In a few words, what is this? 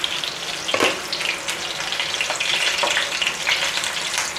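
frying oil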